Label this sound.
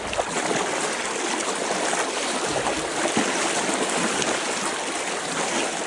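wading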